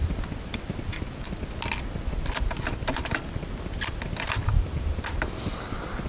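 A run of sharp metallic clicks and clinks from a Stevens 200 .223 bolt-action rifle's bolt being worked to reload between shots, the sharpest about four and a half seconds in.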